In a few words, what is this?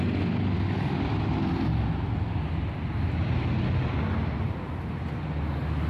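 road traffic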